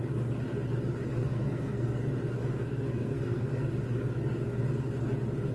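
Steady low hum with a faint even hiss: room tone, with nothing starting or stopping.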